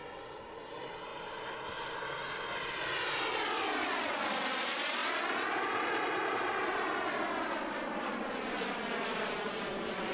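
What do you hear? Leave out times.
EvoJet 220 turbine of a giant-scale RC Fiat G91 jet.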